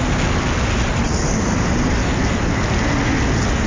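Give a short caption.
KTM Duke 390's single-cylinder engine pulling at speed under heavy wind rush on the camera microphone.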